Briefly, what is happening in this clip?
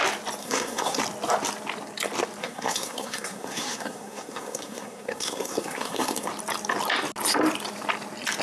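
Close-up eating sounds.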